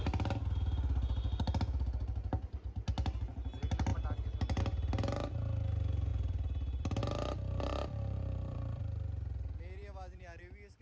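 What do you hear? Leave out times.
Royal Enfield Bullet 350's single-cylinder engine running loud through a short 'mini Punjab' aftermarket silencer, the throttle blipped several times so the exhaust note swells and drops.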